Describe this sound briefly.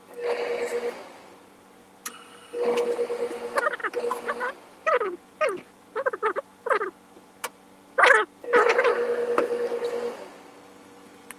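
Hands working a suit jacket's wool fabric and lining on a cutting table: rustling and short scraping strokes.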